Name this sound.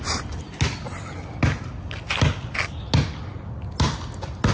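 basketball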